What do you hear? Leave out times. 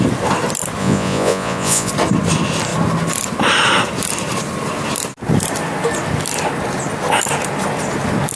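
A helicoil tap being turned by hand with a T-handle into a drilled-out 3/8-16 intake bolt hole in a small-block Chevy 327 cylinder head, cutting new threads for a thread insert.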